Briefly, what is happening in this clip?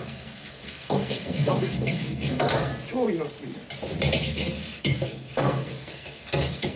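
Egg and rice for fried rice sizzling in a wok over a high gas flame.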